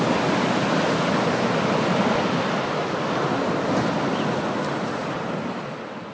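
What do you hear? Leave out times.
Sea surf washing onto a sandy beach.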